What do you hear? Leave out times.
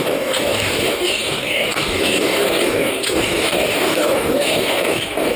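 Classic cross-country skis sliding and scraping along groomed tracks in snow, a continuous uneven hiss, with frequent sharp clicks from the ski poles planting.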